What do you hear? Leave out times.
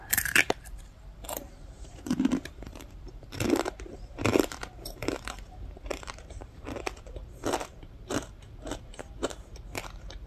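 A person biting and chewing crunchy food: irregular crunches at an uneven pace.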